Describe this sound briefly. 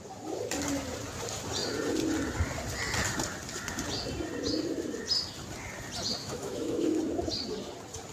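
A flock of domestic pigeons cooing, low rolling coos repeating and overlapping one another, with occasional wing flapping as birds move about.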